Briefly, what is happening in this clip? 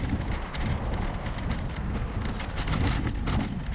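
Wind noise buffeting the microphone of a camera on a moving bicycle, mixed with road traffic.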